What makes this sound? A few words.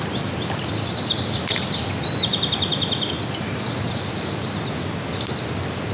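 birds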